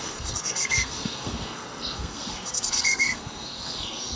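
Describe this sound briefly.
Black-capped chickadees calling around the nest box.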